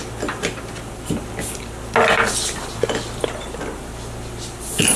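Small metal clinks and taps of washers and a nut being handled and fitted onto a bolt, with a louder ringing clink about two seconds in and a quick cluster of clicks near the end.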